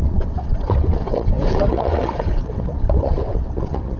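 Uneven low rumble of wind and water noise on a small boat, with faint voices in the background.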